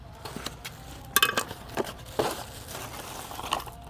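A few light clicks and rustles of small objects being handled on a table, the sharpest about one and a half seconds in.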